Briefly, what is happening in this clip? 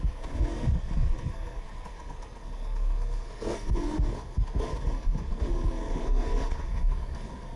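KTM 300 XC-W two-stroke single-cylinder dirt bike engine revving up and down under way, with frequent low thumps and rattles from the bike over the rough trail.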